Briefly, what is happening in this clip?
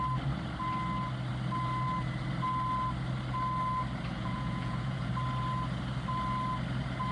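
Heavy work vehicle's engine running steadily.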